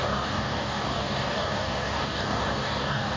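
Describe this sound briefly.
Helicopter turbine and rotor running steadily in flight, heard from inside the cabin: a constant loud drone with a steady low hum.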